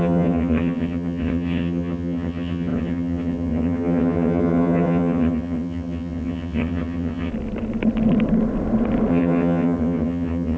Galatas, Crete, hydrophone in the sand
hydrophone half buried in the sand at the sea
Galatas, Greece